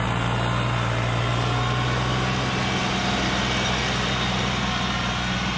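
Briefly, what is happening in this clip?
Kubota LX2610 compact tractor's three-cylinder diesel engine running steadily under load while its LX2980 front snowblower throws snow.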